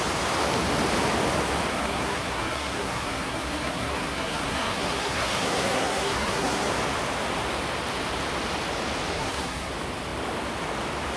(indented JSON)
{
  "title": "西子灣海水浴場, Kaohsiung County - Beach",
  "date": "2016-11-22 14:48:00",
  "description": "Sound of the waves, Beach\nZoom H2n MS+XY",
  "latitude": "22.62",
  "longitude": "120.26",
  "altitude": "1",
  "timezone": "Asia/Taipei"
}